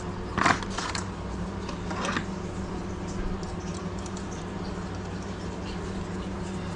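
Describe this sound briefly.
A few clicks and knocks of small tools being handled.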